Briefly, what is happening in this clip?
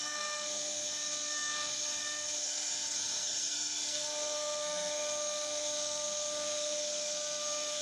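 CNC router spindle running while its bit carves a relief pattern into wood: a steady high hiss of cutting with whining machine tones that drop in and out.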